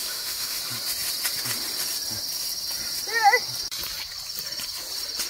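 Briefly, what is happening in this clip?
A faint, steady, high-pitched insect chorus, with a few soft rustles and clicks of handling.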